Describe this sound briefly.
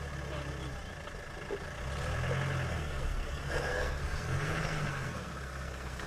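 Lions growling low over a buffalo kill while they feed.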